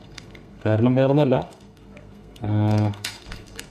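A man speaking in two short phrases, with small clicks and rustles from hands handling a cylindrical lithium battery cell and its insulating wrap.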